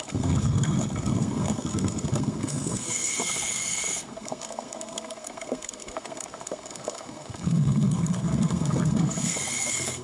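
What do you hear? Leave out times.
Scuba diver breathing through a regulator underwater.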